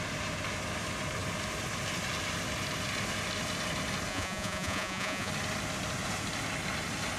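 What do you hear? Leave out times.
Claas Lexion 8700 combine harvesting corn alongside a grain-cart tractor.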